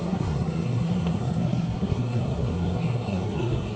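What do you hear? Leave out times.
Boat motor idling, a steady low hum that holds an even level throughout.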